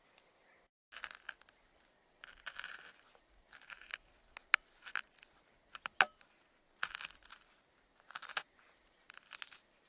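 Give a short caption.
Peach stones being dug and scraped out of halved peaches with a metal spoon.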